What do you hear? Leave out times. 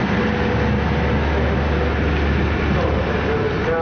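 A rake of passenger coaches rolling past at a station, a steady rumble of wheels on rail with a low hum beneath that lasts throughout.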